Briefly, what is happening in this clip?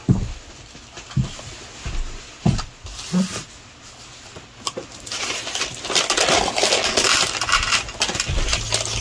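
Paper and envelope being handled on a craft mat: scattered soft rustles, taps and pencil marks on paper.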